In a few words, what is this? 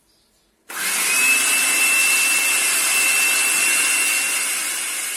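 food processor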